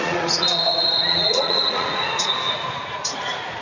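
Wrestling arena ambience: short thuds and slaps of wrestlers' feet and bodies on the mat, several times, over the noise of a large hall with distant voices calling out.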